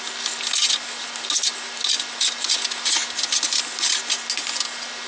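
Sheet metal being folded by hand along an edge: a string of short, sharp metallic ticks and clicks at irregular intervals, over a faint steady hum.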